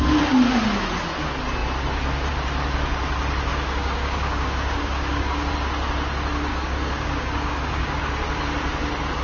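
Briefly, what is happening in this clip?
1996 Volvo WX64 garbage truck's diesel engine held at high revs.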